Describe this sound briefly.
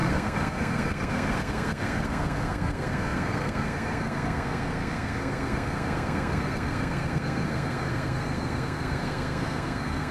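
Yamaha MT-07 parallel-twin engine running at a steady cruise, heard from the rider's position along with a steady rush of wind noise.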